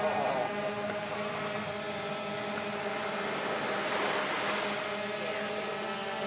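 DJI Phantom 2 quadcopter hovering, its four motors and propellers giving a steady, unchanging buzzing hum made of several held tones.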